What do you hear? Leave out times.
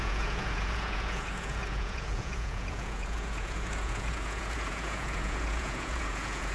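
Heavy rain drumming on a moving car, heard from inside the cabin, over steady tyre and road noise and a low rumble.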